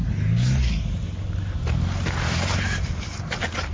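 Four-wheel-drive vehicle engine working up a rocky off-road climb, revving in the first second, then running steadily and slowly fading as it pulls away.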